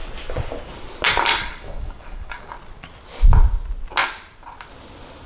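A few scattered knocks and light clicks, with two dull thumps, one near the start and one about three seconds in.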